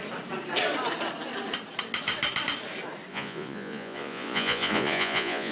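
A metal spoon clinking against a metal cooking pot and dishes as food is served out, with a quick run of ringing clinks about one and a half seconds in and scattered single clinks around it.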